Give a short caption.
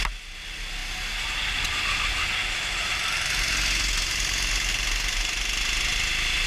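Racing kart engine running at speed, heard from onboard, over a heavy low rumble.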